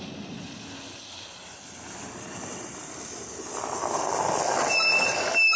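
Gillig low-floor city bus approaching and pulling in to a stop, its running noise growing louder from about three and a half seconds in. About four and a half seconds in, its brakes squeal with several high steady tones as it comes to a halt.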